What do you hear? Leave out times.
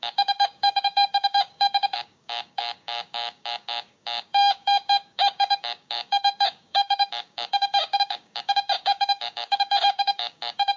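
Teknetics G2+ metal detector sounding its target tone.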